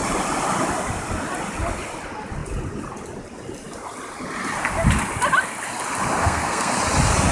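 Ocean surf washing on the shore, easing off about halfway through and building again, with wind rumbling on the microphone.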